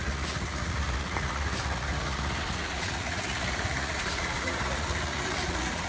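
Low, steady rumble of a parked jeepney's diesel engine idling.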